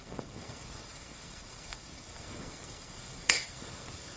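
A single sharp click about three and a half seconds in, with a couple of fainter ticks before it, from hands working with a wooden toothpick and a pair of pliers, over quiet room tone.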